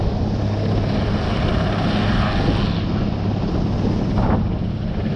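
Sikorsky S-61 helicopter running on the ground, its twin turboshaft engines and rotor giving a steady, even hum.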